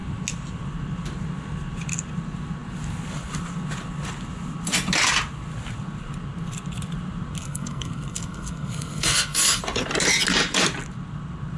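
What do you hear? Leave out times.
Small metal parts and tools clinking and rattling on a workbench during carburetor reassembly.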